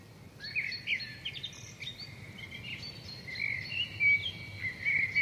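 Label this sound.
bird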